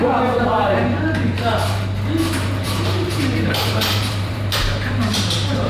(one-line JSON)
{"title": "Südviertel, Essen, Deutschland - essen, huyssenallee, bakery", "date": "2014-06-03 12:40:00", "description": "In einer Bäckerei. Der Klang der Stimmen von Verkäuferinnen und Käufern, Papiertüten und Geld.\nInside a bakery. The sound of the local voices of the shop assistants and the customer, paper bags and money.\nProjekt - Stadtklang//: Hörorte - topographic field recordings and social ambiences", "latitude": "51.44", "longitude": "7.01", "altitude": "108", "timezone": "Europe/Berlin"}